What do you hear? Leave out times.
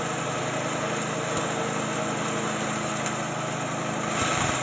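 Small 6.5 hp engine running steadily under load, driving a grinding machine that is milling feed into meal.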